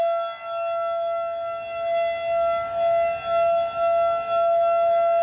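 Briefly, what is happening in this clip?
Federal Signal 2001-SRN rotating outdoor warning siren sounding its full-alert steady tone.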